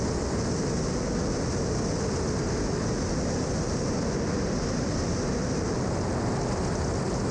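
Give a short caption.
Steady rush of airflow over a camera mounted on the outside of a Velocity Twin light aircraft in flight, with engine noise beneath it, unchanging throughout.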